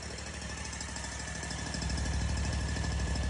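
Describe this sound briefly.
Scag Patriot zero-turn mower engine being throttled up and down.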